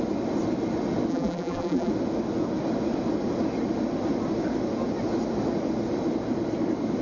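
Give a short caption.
Steady drone inside an airplane cabin in flight: engine and air noise with a strong low hum that holds level throughout.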